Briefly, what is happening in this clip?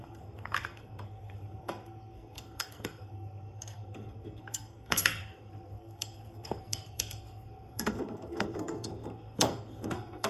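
Hand tools working on a go-kart's metal front hub: irregular metal clicks, clinks and taps, a few of them sharp and loud, with short bouts of scraping. A faint steady hum runs underneath.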